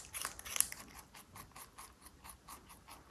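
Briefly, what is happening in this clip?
Lop rabbit biting and chewing a raw cucumber: a quiet, continuous run of small crisp crunches, with a few louder bites in clusters.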